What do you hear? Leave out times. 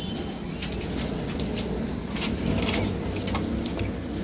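Lahore pigeons cooing, a low continuous throaty cooing.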